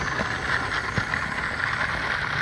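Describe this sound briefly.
Avios C-130 Hercules RC model's four electric motors and propellers running with a steady whine that shifts in pitch with the throttle as it taxis.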